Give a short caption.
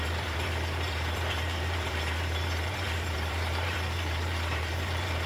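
Truck-mounted borewell drilling rig running steadily at the borehole, a loud constant low engine hum under a noisy hiss of water and cuttings being blown out of the hole. The bore has struck water.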